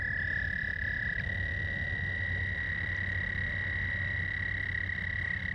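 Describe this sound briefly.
A chorus of frogs giving long, steady trills that overlap one another.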